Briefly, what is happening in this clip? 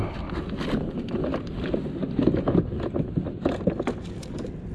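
Light knocks and taps on the plastic deck of a fishing kayak, most likely a small pinky snapper flapping on it, over wind on the microphone.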